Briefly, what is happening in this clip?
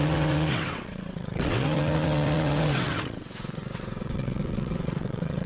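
Chainsaw revving to full throttle and dropping back to idle several times.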